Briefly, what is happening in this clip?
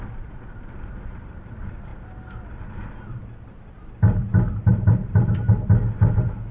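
Steady low outdoor background noise.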